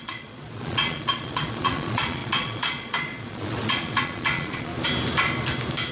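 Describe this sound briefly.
A hammer rapping a freshly welded steel joint.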